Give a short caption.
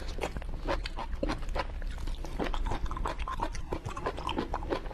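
Close-miked wet chewing and mouth smacking of a person eating ark clams (blood clams), a dense run of short wet clicks in quick succession.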